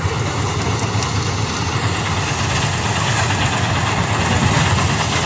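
Combine harvester (a Gurdial 651) running steadily as it cuts soybeans, a continuous engine and machinery drone that grows slightly louder as the machine comes closer.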